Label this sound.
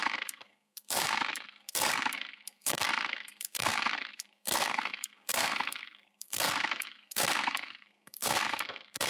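pistol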